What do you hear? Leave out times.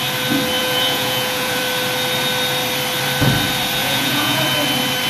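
Electric power-tool motor running with a steady high whine.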